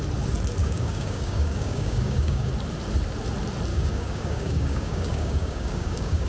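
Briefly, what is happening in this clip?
Steady rain falling, an even hiss over a constant deep rumble, with a few brief louder spatters.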